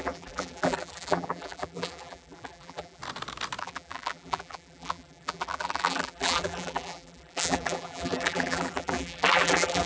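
Scissors snipping through a sheet of paper in short, uneven cuts, with the paper rustling as it is turned and handled.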